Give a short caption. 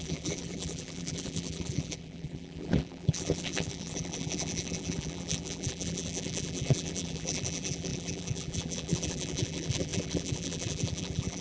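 Sharpening stone on a guided-rod knife sharpener (Hapstone R2) stroked back and forth along a steel knife edge: a steady, fast, fine scraping.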